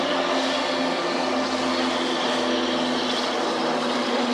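Motor of a radio-controlled model race boat running at speed on the water, a steady engine drone with a noisy wash of spray behind it.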